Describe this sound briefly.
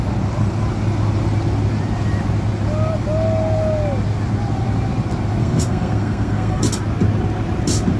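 Motor yacht under way: a steady low engine drone with water rushing along the hull and wind noise.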